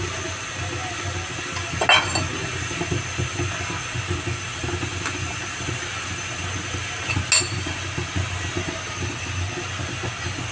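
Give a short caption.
A metal spatula scrapes and clinks against a steel karahi as cooked rice is stirred and tossed. There are a few sharp clinks.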